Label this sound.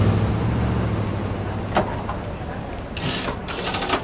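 rotary telephone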